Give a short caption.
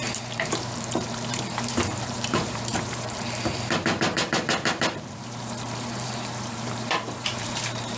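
A wooden spoon stirring a thick chili of ground beef, beans and tomatoes in a nonstick pot on the stove, with a low sizzle from the pot and scattered scrapes and clicks.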